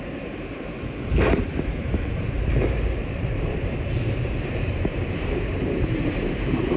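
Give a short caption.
R160 subway car pulling out of a station: a steady low rumble.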